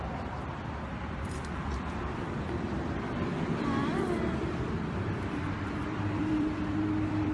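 Steady traffic noise, with a faint rising-and-falling squeal about halfway through.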